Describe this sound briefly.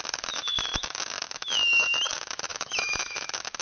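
Ground fountain firework spraying sparks.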